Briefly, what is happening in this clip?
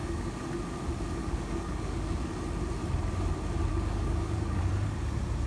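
Universal U445 tractor's diesel engine running steadily while pushing a pile of paddy grain with a front blade.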